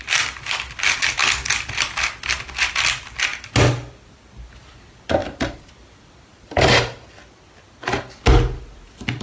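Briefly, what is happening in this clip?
A MoYu Aosu GTS2 M 4x4 speedcube being turned by hand to scramble it.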